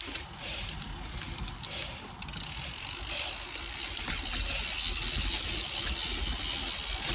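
Cervelo Aspero gravel bike rolling down a dirt singletrack: steady noise of its 47c tyres over packed dirt and leaf litter, with a low rumble of wind on the microphone and a few light clicks and rattles from the bike.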